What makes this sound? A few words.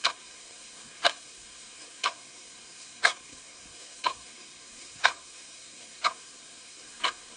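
clock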